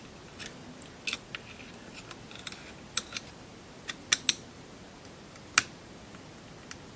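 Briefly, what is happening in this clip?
Scattered small clicks and taps as a thin hand tool and fingers touch the plastic case and circuit board of an opened Casio VL-1, irregular and spaced out.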